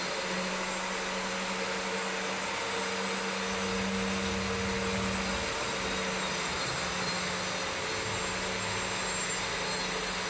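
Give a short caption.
Steady machine noise: a continuous hiss with a low hum under it, unchanging in level.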